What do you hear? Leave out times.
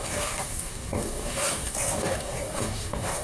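Thick mashed-potato purée being stirred in a pot with a silicone utensil: a soft steady sound of the mash being worked.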